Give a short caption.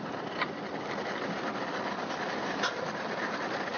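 Outboard boat motors idling with a steady mechanical clatter, with a few sharp clicks.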